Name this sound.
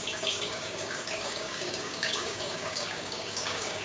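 fountain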